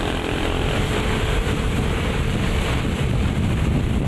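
Wind rushing over the microphone of a moving motorcycle, with the engine running underneath.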